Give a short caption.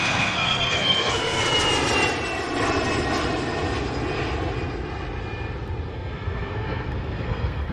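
Jet airliner taking off.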